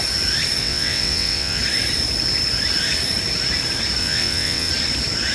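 Woodland insects giving a steady high-pitched trill, with faint short rising chirps repeating about twice a second beneath it. A brief click sounds at the very start.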